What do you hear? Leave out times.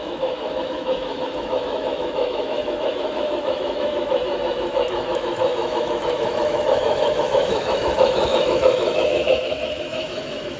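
O-gauge model freight cars rolling past on three-rail track: a steady rumble of metal wheels on the rails with a humming tone running through it.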